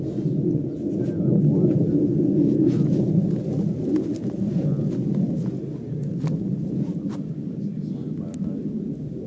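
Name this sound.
explosion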